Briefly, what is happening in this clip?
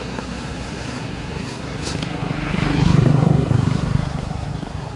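A motor vehicle driving past.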